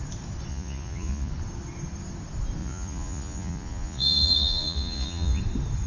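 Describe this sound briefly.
Crickets chirring steadily over a low rumble.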